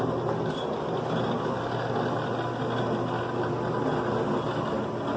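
Seamless gutter machine running, its rollers forming flat aluminum coil stock into gutter: a steady mechanical running noise with a low hum.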